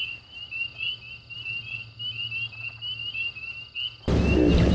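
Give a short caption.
Frog chorus.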